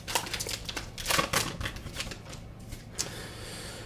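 Foil trading-card booster pack and cards being handled: crinkling and rustling in a quick run of short bursts, then a steadier, fainter rustle for about a second near the end.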